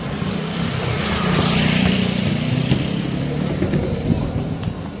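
An engine running with a low drone, swelling to its loudest about one and a half seconds in and then easing off.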